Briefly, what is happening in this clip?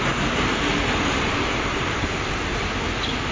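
A train's cars rolling past close by, a steady loud rumble of wheels on the rails.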